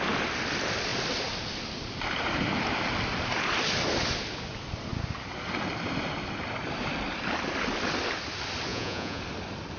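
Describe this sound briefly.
Small waves breaking and washing up onto a sandy shore.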